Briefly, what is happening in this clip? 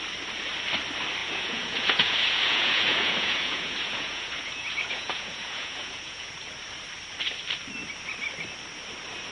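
African elephants wallowing in a muddy waterhole, with bursts of splashing water, and small birds calling in short chirps now and then.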